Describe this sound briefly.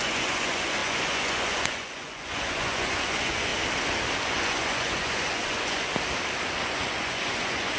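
Heavy rain falling steadily on trees and leaves, a dense even hiss with a few sharp ticks of drops.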